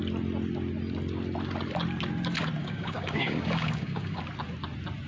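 Water splashing and trickling around a fisherman wading in a reservoir as he moves and handles his rod and line, with a cluster of small splashes about two to four seconds in. A steady low hum lies under it.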